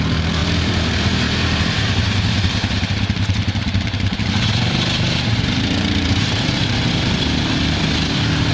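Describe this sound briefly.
Several ATV engines running, idling and revving, their pitch stepping up and down, as a rider tries to power a quad stuck in the mud free.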